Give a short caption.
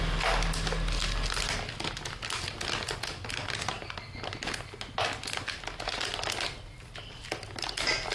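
Domestic cat eating dry kibble from a plastic tray, crunching and chewing in quick, irregular crackles.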